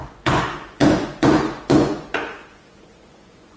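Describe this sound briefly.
Kitchen knife smashing peeled garlic cloves and shallots against a cutting board.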